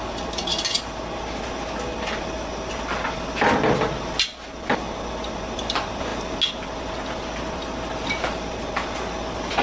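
Metal kitchen tongs clinking and tapping against a bowl and a stainless skillet as pieces of fried chicken are moved into the pan of rice and broth. There are a few scattered, irregular clicks, the loudest about three and a half seconds in, over a steady background hum.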